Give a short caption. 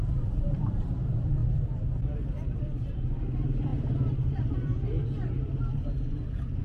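Busy street ambience: passers-by talking over a steady low hum of traffic.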